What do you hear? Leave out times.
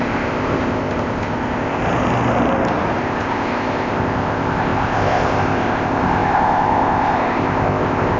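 City street traffic: cars and trucks passing on the road, with engine and tyre noise.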